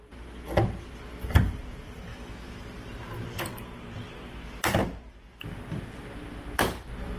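Hand pop-rivet gun setting rivets through a bonnet-pin base plate on a carbon-fibre bonnet. There are about seven sharp snaps and clicks, a second or two apart, as the handles are squeezed and the rivets set.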